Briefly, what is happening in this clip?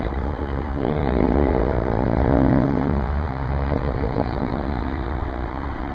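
Straight-piped 2013 Ford Focus ST, its resonator and muffler removed, accelerating away. The turbocharged 2.0-litre four-cylinder's exhaust note rises and drops several times and fades as the car gets farther off.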